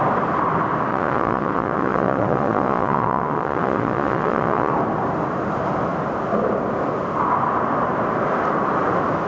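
Heavy rain: a steady, loud rushing noise with no breaks.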